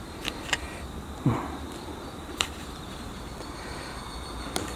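A few light, sharp clicks and a soft knock from hands handling the riflescope and camera, over a faint steady high insect chirring.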